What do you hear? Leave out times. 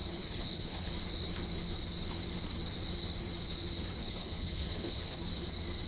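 Night chorus of crickets, a steady high trill throughout.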